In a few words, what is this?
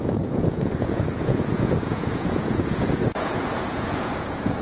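wind and waves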